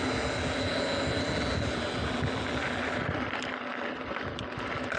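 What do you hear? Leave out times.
Wind rushing over the camera's microphone as a mountain bike descends at speed on a gravel track, with the tyres crunching and the bike rattling over the stones.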